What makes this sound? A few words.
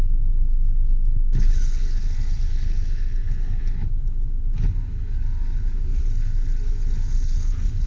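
power window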